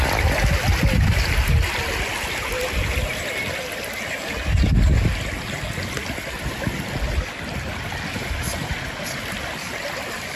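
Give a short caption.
A small river running steadily with a continuous rushing murmur.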